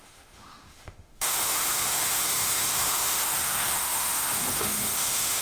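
Handheld shower head spraying water onto a pug in a bathtub: a steady hiss that starts abruptly about one and a half seconds in.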